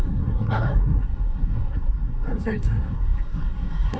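Steady low rumble of road and tyre noise inside a moving car's cabin, with a woman's voice in short phrases over it.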